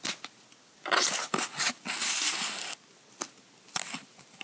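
Pokémon trading cards being handled in the fingers: a few short stretches of rustling and scraping, with several sharp light clicks.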